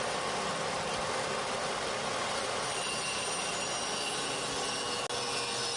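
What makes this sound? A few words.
table saw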